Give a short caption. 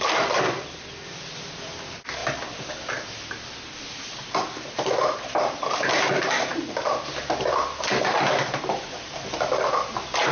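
Plastic sport-stacking cups clicking and clattering as they are rapidly stacked up into pyramids and swept back down on a mat.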